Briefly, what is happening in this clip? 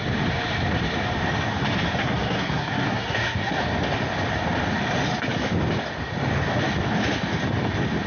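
Running noise of a passenger train coach at speed, heard through its open window: a steady rumble of wheels on the rails with a rhythmic clickety-clack, and at times a faint steady whine.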